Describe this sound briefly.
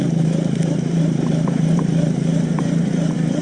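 A motor humming steadily at a low, even pitch, with a few faint clicks over it.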